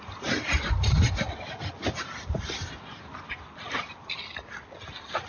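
Footsteps crunching and scuffing on patchy snow and ground litter, in irregular crackly strokes, with a dull low bump about half a second in.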